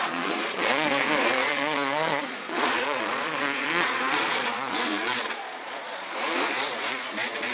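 250cc two-stroke motocross bike engines revving hard and backing off, the pitch rising and falling over and over with the throttle. The sound eases for a moment about five and a half seconds in, then climbs again.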